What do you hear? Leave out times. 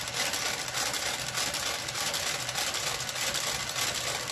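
Brother knitting machine's motor drive starting up and pulling the carriage back and forth across the needle bed.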